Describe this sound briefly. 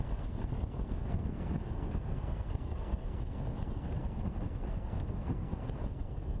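Wind buffeting a body-mounted camera's microphone during a descent under a parachute canopy: a loud, steady low rumble of air rushing past.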